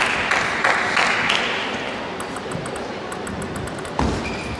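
Table tennis rally: a celluloid-type ping-pong ball clicking off rubber paddles and the table, about three hits a second, stopping about one and a half seconds in. Later comes one dull thud.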